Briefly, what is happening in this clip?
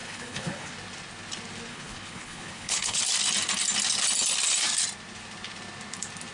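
Small phone parts handled on a rubber repair mat.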